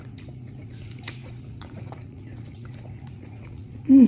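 Eating sounds: small clicks and cracks of Dungeness crab shell being picked apart, and mouth sounds, over a steady low hum. About four seconds in, a short, loud sound from a mouth falls in pitch.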